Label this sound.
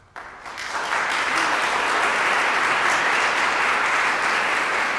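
applause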